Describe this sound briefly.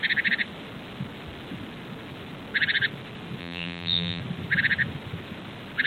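An animal's fast rattling call, given in four short bursts with a single brief high whistle between them, over a very quiet background.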